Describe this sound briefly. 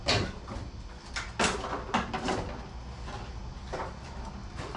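Black plastic drain pipe and fittings being handled and pushed together in a floor trench: irregular knocks, clicks and scrapes of plastic on plastic and on grit, with a short squeak or two as a fitting is twisted.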